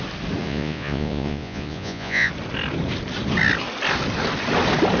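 Seagulls calling: two short squawks, about two and three and a half seconds in, over the steady rumble of wind and lapping water at the shore.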